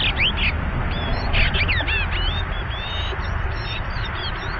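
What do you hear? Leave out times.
Eastern bluebirds singing.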